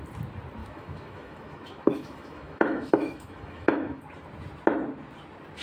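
Butcher's cleaver chopping chicken: about seven sharp, irregularly spaced chops, starting about one and a half seconds in, each with a brief ring.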